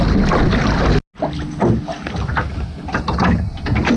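Water slapping and lapping against the hull of a small sailing boat under way, with wind rumbling on the microphone. The sound cuts out for a moment about a second in and comes back quieter, with irregular splashes against the hull.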